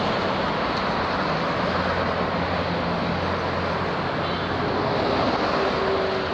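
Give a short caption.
Road traffic passing steadily.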